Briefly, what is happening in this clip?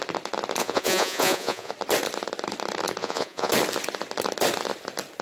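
Fireworks and firecrackers going off without a break: a dense, irregular crackle of pops and bangs.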